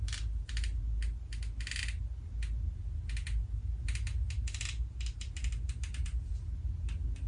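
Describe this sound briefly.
Light, irregular clicking and tapping with a few short scrapes as a small plastic paint cup and a thin tool are handled, over a steady low hum.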